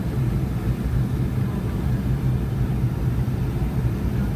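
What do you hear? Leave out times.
Steady cabin noise inside a Boeing 717 airliner in its climb: a constant rush of airflow and drone from its rear-mounted Rolls-Royce BR715 turbofans, with a steady low hum.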